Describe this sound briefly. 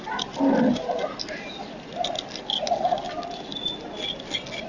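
Metal knife blade scraping the surface of a dried clay (multani mitti) ring.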